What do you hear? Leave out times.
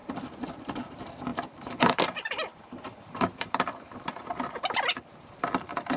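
Hand spanners and a ratchet working steel bolts on a spreader bracket: repeated metal clinks and clicks, with short runs of ratchet clicking and brief ringing from tools knocking the metal, as the bolts are undone and done up again.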